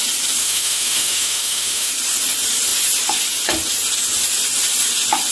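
Diced bacon sizzling steadily in hot oil in a saucepan, with a few light knocks of a spatula against the pan near the end.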